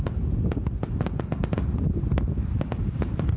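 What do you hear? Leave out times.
Fireworks display: aerial shells bursting in quick, irregular succession, sharp bangs and crackles over a continuous low rumble.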